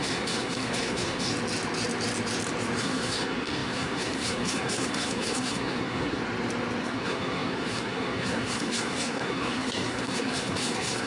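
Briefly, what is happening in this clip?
Ink blending tool scrubbing and dabbing pigment ink onto the edges of white cardstock in quick, soft, faint strokes, with a few sharper taps.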